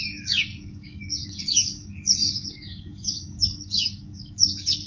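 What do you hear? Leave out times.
Small birds chirping over and over in quick, high, short calls.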